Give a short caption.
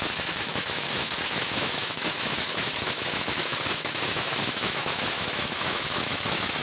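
A long string of firecrackers going off in a dense, rapid crackle of bangs.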